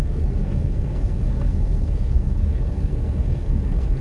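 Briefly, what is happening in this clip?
Haval Jolion driving up a grade: a steady low rumble of engine and road noise.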